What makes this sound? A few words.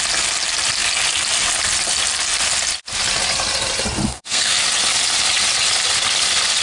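frying pan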